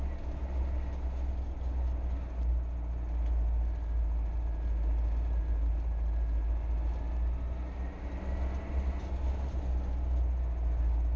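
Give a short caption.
Mercedes-Benz MB Trac 800 tractor's diesel engine running steadily as it drives along at road speed, heard from inside the cab, with most of its sound a deep bass drone.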